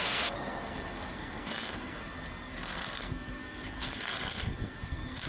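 A half-second burst of TV-static hiss, then a wire-feed welder crackling in short bursts about a second apart as it stitch-welds thin sheet steel on a 1963 VW Beetle decklid. The welds are laid a little at a time to avoid burning through the thin metal.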